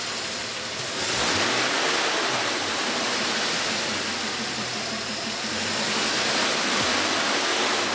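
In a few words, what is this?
car engine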